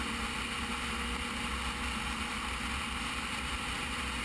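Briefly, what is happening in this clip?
Motorcycle riding at road speed: steady wind rush over the microphone, with the engine's note underneath rising and falling a few times with the throttle.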